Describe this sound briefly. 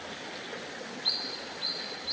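Songbirds singing long, varied songs of chattering runs and quick downward-sweeping whistled phrases.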